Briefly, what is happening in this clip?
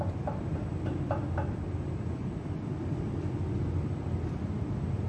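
Steady rumble and hum of a bakery's conveyor bread oven and its machinery running.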